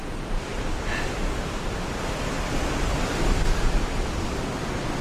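Strong wind buffeting the microphone: a loud, even rush with uneven low rumbling gusts.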